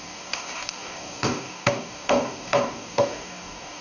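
A short run of sharp knocks: a faint click, then five evenly spaced taps a little under half a second apart, each fading quickly.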